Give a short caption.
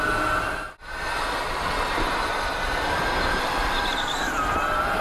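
Go-kart running at speed, heard from the driver's seat.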